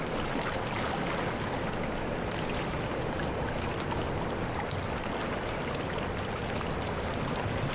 Lot. Capo Di Feno, Ajaccio, France - Capo Di Feno 01
Capo Di Feno Beach Sound
Captation ZOOM H6